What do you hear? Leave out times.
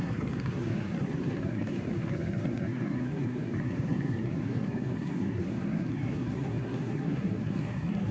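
An engine running steadily at constant speed, a low even hum.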